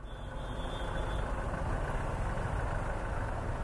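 Yamaha sports motorcycle's engine running low and steady, with the traffic of a jammed street around it.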